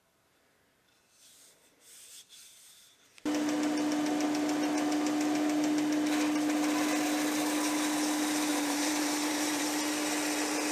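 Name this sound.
bandsaw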